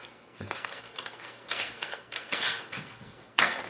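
A sheet of lined paper being handled, rustling and crinkling in short irregular bursts, the loudest near the end.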